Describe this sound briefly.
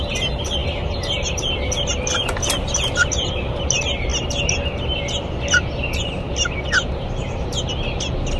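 American robin nestlings begging at the nest: a dense, continuous run of short, high chirps.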